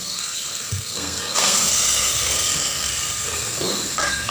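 Hot masala in a kadhai sizzling and hissing as soaked urad dal badi and their soaking water go into the pan. The hiss starts suddenly about one and a half seconds in and slowly dies down over the next couple of seconds.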